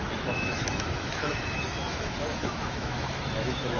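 Steady outdoor background noise with faint distant voices and a single sharp click about a second in.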